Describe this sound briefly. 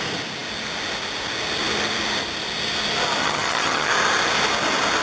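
Rotary car dumper unloading coal from a train.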